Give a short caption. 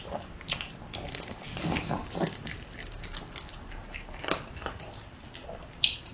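A Pomeranian eating dry kibble: faint, irregular short crunches as it bites and chews the pieces.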